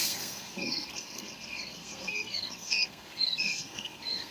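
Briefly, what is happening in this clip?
Many quail chicks peeping, with short high chirps overlapping continuously.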